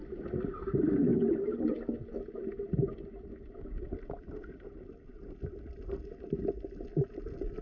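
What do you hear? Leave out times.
Muffled underwater sound picked up through an underwater camera: a steady wash of water noise with scattered clicks and knocks.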